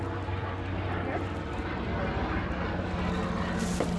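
A steady low engine drone in the background, even in level throughout.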